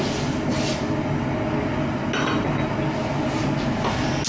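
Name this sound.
gas igniter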